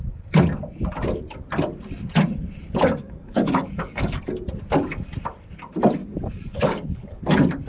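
Small waves slapping and knocking against a metal boat hull at irregular intervals, about one to two slaps a second.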